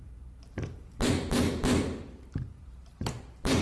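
Wooden mallet knocking a wooden dowel into a wooden rubber band racer body to drive it flush: a light tap, then three quick blows a little over a second in, and two more near the end.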